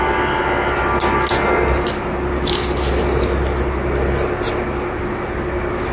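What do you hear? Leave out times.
Scissors cutting a strip of paper: faint snips.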